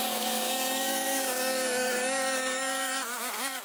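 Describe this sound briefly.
Gas string trimmer engine running at steady high speed, its high buzzing note wavering slightly now and then.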